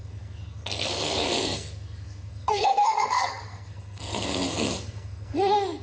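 A toddler laughing in short bursts: breathy giggles, twice rising into a high squeal, about three seconds and near six seconds in. A steady low hum runs underneath.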